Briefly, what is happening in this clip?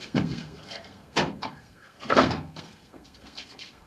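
Scattered clicks, knocks and short scrapes of hands and tools working on a distribution board fitted with miniature circuit breakers.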